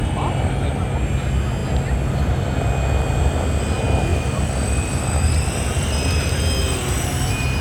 Tempelhofer Feld, Berlin, Deutschland - model planes practicing
enthusiasts with different kinds of model planes practicing at the Tempelhof air field.
(SD702, Audio Technica BP4025)